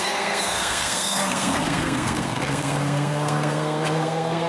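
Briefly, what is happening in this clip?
Ford Fiesta rally car's turbocharged engine at full throttle, accelerating out of a hairpin and past at close range, its revs climbing steadily.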